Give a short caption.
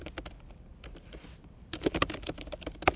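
Typing on a computer keyboard. A few scattered keystrokes come first.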